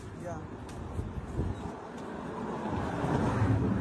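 Road traffic noise with a vehicle's low engine rumble, growing louder near the end.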